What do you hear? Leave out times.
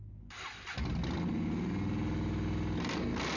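Yamaha Road Star 1700 V-twin cruiser engine starting through an aftermarket exhaust.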